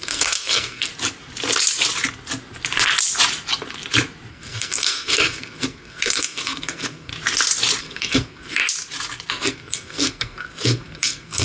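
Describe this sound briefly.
Glossy purple glitter slime being squeezed, stretched and pressed by hand, giving wet clicks and crackles.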